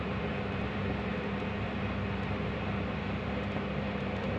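Steady background hum with an even hiss and no distinct events.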